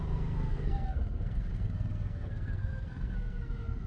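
A siren wailing, its pitch falling slowly after a rise. Under it, a motorcycle engine runs close by and pulls away.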